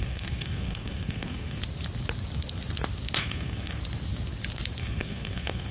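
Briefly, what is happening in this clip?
Wood campfire burning, crackling with irregular sharp pops and snaps over a soft steady background.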